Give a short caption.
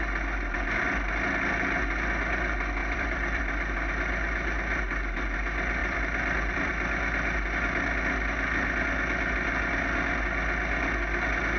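Junior dragster's single-cylinder engine idling steadily, heard close up from the car.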